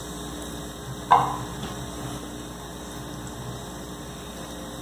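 Steady low electrical hum, with one sharp clink about a second in as metal kitchen tongs strike a glass baking dish.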